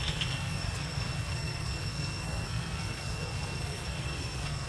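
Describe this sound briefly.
Steady outdoor ambience: a constant low rumble under a thin, steady high insect drone, with a few brief faint chirps.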